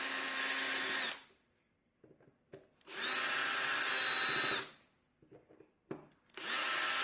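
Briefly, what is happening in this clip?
Power drill-driver spinning bolts out of the aluminium crankcase of a homemade five-cylinder radial engine.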